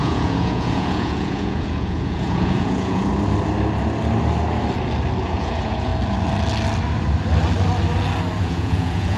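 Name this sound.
pickup truck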